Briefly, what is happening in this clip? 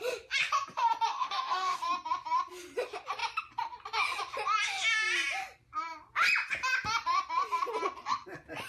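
Toddler laughing hysterically in several long bouts of rapid, pulsing belly laughs, with short breaks between them. Some bouts start abruptly and loud.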